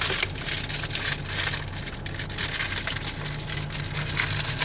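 Thin plastic water bottle crinkling and crackling in the hand as its cap is twisted off and it is tipped up to drink. Underneath is a steady low hum from the car's running engine.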